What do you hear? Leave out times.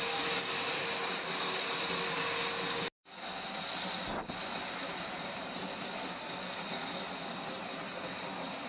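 Band sawmill blade cutting lengthwise through a large log.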